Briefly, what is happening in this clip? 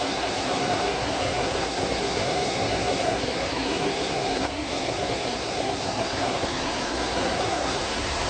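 Car wash vacuum station running: a steady rushing whine with a constant tone to it.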